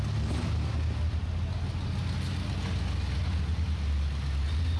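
Lifted off-road pickup's engine running steadily at low revs as the truck crawls over rocks, with a slight rise in level near the end.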